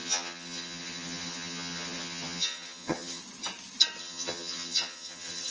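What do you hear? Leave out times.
Garlic frying in a little oil in a stainless-steel pot: a faint, steady sizzle.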